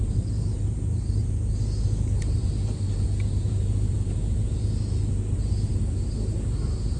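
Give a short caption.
Outdoor summer ambience: insects calling in short repeated pulse groups, high in pitch, over a steady low hum.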